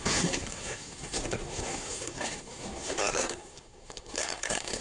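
Cardboard parcel being opened by hand: irregular scraping and rubbing of cardboard and packing tape, with a few sharp clicks and a denser scrape about three seconds in.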